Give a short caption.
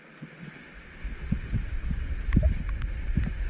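River rapids rushing around a whitewater kayak, growing louder as it enters the riffle.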